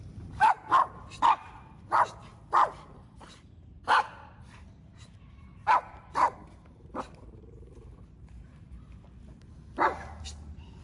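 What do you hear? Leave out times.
A small dog barking sharply in irregular bouts, about a dozen barks, some in quick runs of two or three.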